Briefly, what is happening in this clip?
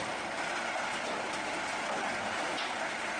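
Iveco Acco side-loader garbage truck's Cummins ISC diesel running steadily while its hydraulic arm lifts and empties wheelie bins.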